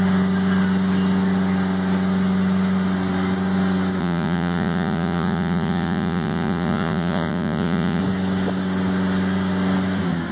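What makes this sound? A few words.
scissor lift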